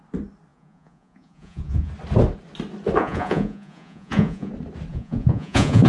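Two cats play-fighting: an irregular run of scuffles and thumps as they grapple against a wall and a small wooden table on carpet. Near the end comes a louder clatter as they tumble among plastic ball-pit balls.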